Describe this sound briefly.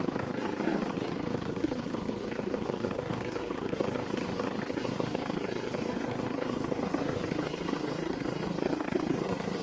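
Tandem-rotor heavy-lift helicopter hovering overhead with a sling load on its cables: steady, unbroken rotor and engine noise at an even level.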